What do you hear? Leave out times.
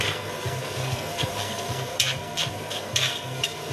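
Rice stir-fried in a steel wok: a metal spatula scrapes and clanks against the wok over and over.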